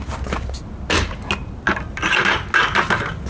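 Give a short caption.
A string of sharp clicks and knocks as a heavy plastic bucket filled with rocks is set onto an aluminum folding hand truck.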